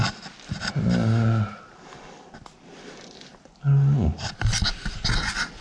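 A man's drawn-out hesitant "uh" and, a few seconds later, a short low vocal sound, with scattered light clicks and scrapes of hands handling parts; in between it is almost quiet for about two seconds.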